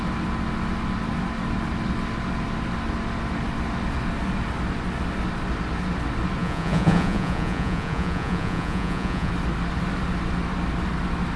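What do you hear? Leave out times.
Onboard running sound of a JR 311 series electric train heard inside the motor car KuMoHa 311-2: a steady hum from the traction motors and gearing over wheel-on-rail rumble, at a constant pace.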